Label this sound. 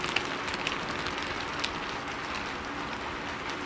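rain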